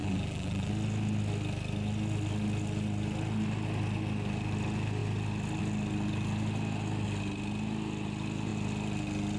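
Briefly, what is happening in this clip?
Briggs & Stratton 550 EX 140cc push mower engine running steadily at a constant speed under load as it cuts wet grass.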